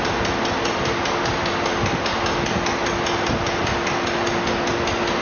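Robot-mounted laser welding head welding a steel seam: a steady hiss with even, rapid ticking about five times a second over a constant hum.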